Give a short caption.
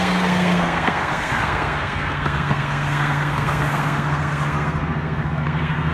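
Highway traffic passing below: cars and trucks driving by with steady road noise.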